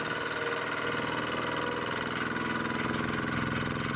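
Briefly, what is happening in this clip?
Single-cylinder diesel engine of a two-wheel power tiller running steadily under load as it hauls a loaded trailer through mud, with a knocking beat.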